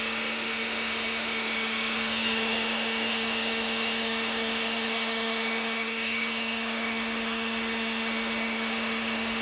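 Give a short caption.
A high-speed electric motor runs steadily with a constant whine over a loud hiss.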